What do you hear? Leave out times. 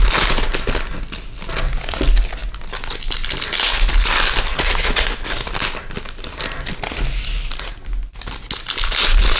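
Trading card packs being torn open by hand and their wrappers crinkled.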